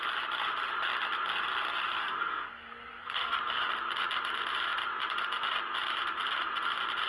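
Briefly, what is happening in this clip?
Electric arc welder laying a bead on steel angle, a steady crackling sizzle in five stretches broken by short pauses as the arc is struck and broken; a faint low hum from the welder fills the gaps.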